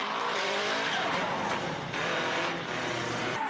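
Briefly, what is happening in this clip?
Drift car's engine revving up and down hard while the rear tyres screech and skid through a sustained slide.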